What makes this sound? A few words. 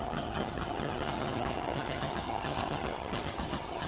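passenger train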